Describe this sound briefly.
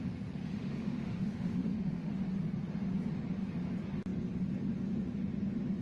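Steady low rumble of a moving passenger train, heard from inside the carriage.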